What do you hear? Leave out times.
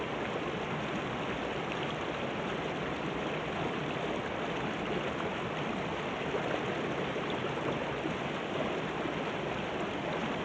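Shallow rocky river running over and between boulders in small cascades and riffles: a steady rush of water with no change in level.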